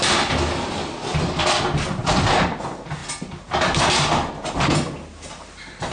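Several loud bursts of rustling and knocking from a person moving close to the microphone, separated by short gaps.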